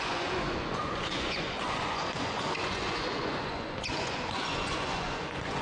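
Racket-sport rally: sharp hits about a second apart, with a few short high squeaks.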